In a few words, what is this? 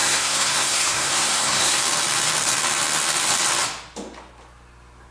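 welder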